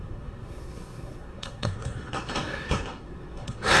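About half a dozen scattered computer mouse and keyboard clicks in the second half, followed by a short breath near the end.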